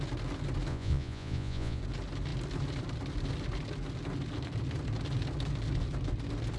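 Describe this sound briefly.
Rain falling on a car's roof and windshield, heard from inside the moving car, over a steady low rumble of engine and wet tyres. A few short knocks stand out.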